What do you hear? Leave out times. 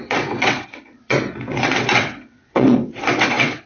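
A steel screwdriver shaft rubbed in short, irregular strokes over coarse 36-grit cloth sandpaper freshly glued onto a wooden sanding drum, a series of scrapes with pauses between them, pressing the glued sandpaper down even.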